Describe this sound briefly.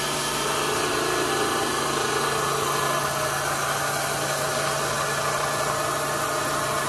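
Allwin belt grinder running with a steel knife blade, cut from a bearing race, pressed against its abrasive belt.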